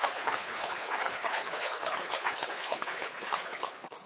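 Crowd applauding: many hands clapping at once, dying away near the end.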